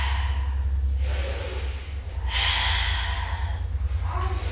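A woman's deep breathing, paced with the movement: two long breaths, with a third starting near the end, over a low steady hum.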